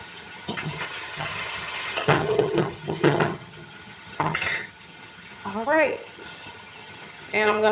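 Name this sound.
frying food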